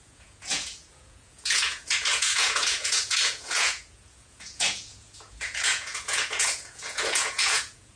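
Crinkling and rustling of plastic candy packaging as jelly candies are handled. It comes in two longer runs of quick crackles with quiet gaps between them.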